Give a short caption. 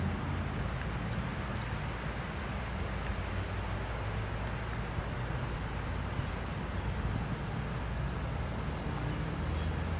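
Steady low engine rumble whose pitch and level shift and swell several times, over an even hiss.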